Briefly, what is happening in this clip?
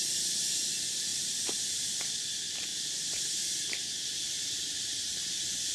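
A steady, high-pitched insect chorus droning in tropical forest.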